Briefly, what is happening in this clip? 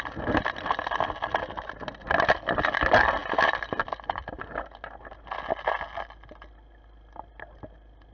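Underwater noise of gold dredging on a gravel riverbed.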